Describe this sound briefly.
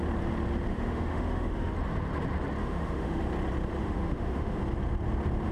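Racing kart engine at speed, its pitch climbing along each straight and dropping back for the corners several times over, above a steady low rumble.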